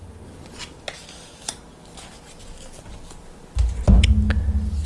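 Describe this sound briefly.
Tarot cards being dealt and laid out one by one on a hard tabletop: faint, irregular clicks and slides of card on card and on the table.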